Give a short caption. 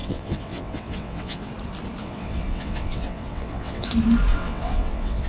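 Soft crackling and patting of gloved fingers pressing sticky sushi rice over a nori sheet on a plastic-wrapped bamboo rolling mat, with many small ticks. A few sharp clicks stand out.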